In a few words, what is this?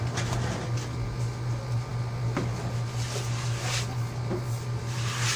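water spray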